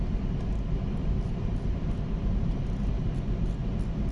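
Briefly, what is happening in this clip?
Steady machinery drone with a low hum, over which small metal parts and hand tools give scattered light clinks as a vacuum pump is worked on.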